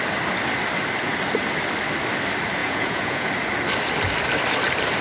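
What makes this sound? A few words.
stream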